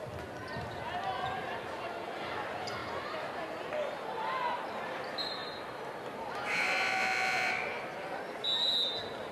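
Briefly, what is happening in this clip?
Basketball game sounds in a gym: the ball dribbling, sneakers squeaking on the hardwood and chatter.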